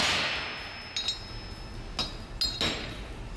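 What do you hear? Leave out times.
Hammer blows on a socket used as an improvised driver, knocking a bearing race down into a Lada steering box's aluminium housing.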